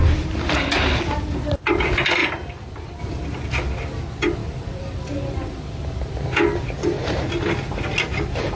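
Scattered, irregular light clicks and taps as hands handle the brass water valve and wiring of a reassembled gas water heater.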